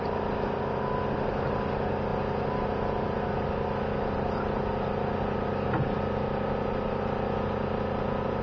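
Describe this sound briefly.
Engine running steadily at constant speed, a continuous even hum.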